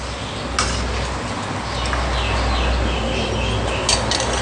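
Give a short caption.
A metal spoon and a stainless steel bowl clink a few times against an aluminium soup pot as chicken feet are put into the soup, over a steady low rumble.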